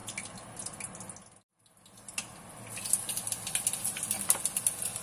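Hard-boiled eggs frying in hot oil in a saucepan: a steady sizzle with scattered crackles and pops. The sound cuts out for a moment about one and a half seconds in, then comes back with louder, denser crackling.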